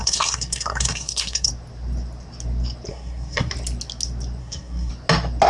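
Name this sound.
pouring liquid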